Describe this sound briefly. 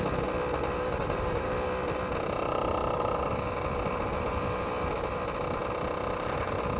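Yamaha F1ZR's 110 cc single-cylinder two-stroke engine running at a steady pitch while riding at cruising speed, heard from the bike with wind rumbling on the microphone.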